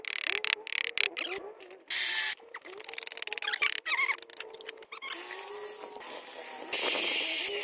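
A steel trowel tapping and scraping on hollow clay bricks and mortar while they are laid: many short sharp taps, a loud scrape about two seconds in and a longer one near the end, with high squeaks throughout.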